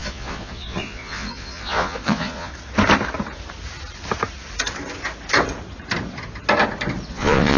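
Scattered knocks and scuffs of a pot being lifted and carried up loose stone steps, then a metal caravan door handle and latch rattling near the end.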